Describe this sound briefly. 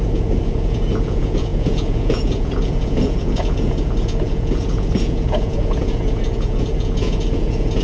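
Excursion train rolling along the track: a steady running rumble with a constant hum, dotted with irregular small clicks and clanks from the wheels and cars.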